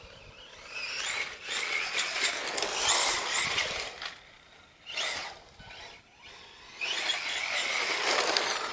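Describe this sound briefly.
Electric RC buggy's 3000kv brushless motor and belt drive whining in repeated high-pitched bursts that rise and fall in pitch as it speeds up and slows, with the noise of tyres on gravel.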